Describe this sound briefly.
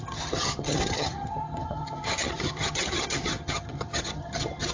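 Thin plastic clamshell container crinkling and scraping as cut fruit is tipped and shaken out of it into a blender cup, a run of irregular clicks and rubbing noises.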